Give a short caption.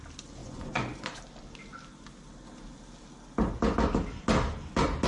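Kitchen clatter of metal pots, pans and utensils being handled: scattered knocks and clicks.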